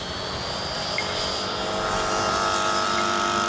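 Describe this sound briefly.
Propeller motor of a remote-controlled pterosaur flying model whining as it spins up for takeoff.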